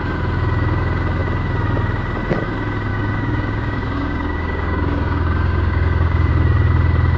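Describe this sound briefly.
Triumph Bonneville T100's 865 cc parallel-twin engine running as the bike rides along.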